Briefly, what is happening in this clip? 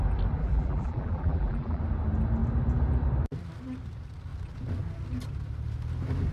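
Car and traffic road noise.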